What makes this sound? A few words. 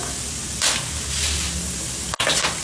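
popcorn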